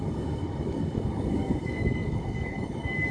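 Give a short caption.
CAF Urbos tram rolling past with a steady rumble of wheels on rail.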